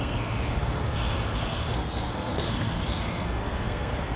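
Steady outdoor background noise with a single brief bird chirp, a short arching whistle, about two seconds in.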